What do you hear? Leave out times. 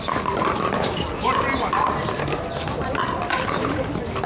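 Pickleball paddles striking hard plastic balls, sharp pocks at irregular intervals from several games on neighbouring courts, over the background chatter of players' voices.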